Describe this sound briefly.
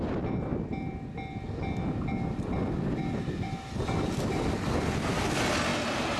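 A level-crossing warning bell rings steadily while an EF210 electric locomotive approaches.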